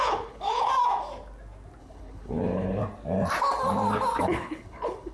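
A baby laughing and squealing in short, high bursts, with a longer, lower-pitched vocal sound about two and a half to four and a half seconds in.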